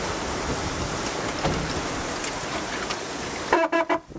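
Steady rush of water and wind along the hull of a Swan 45 racing yacht sailing fast, planing with a foaming wake. Near the end a brief pitched sound cuts through the rush.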